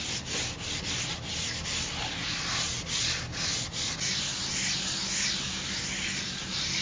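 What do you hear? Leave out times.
Paper towel rubbing vegetable oil over a bare cast iron skillet, a hissing scrub in quick strokes with short breaks.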